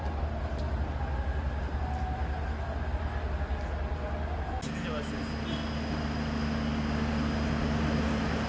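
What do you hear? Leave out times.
Steady low vehicle rumble with faint, indistinct voices.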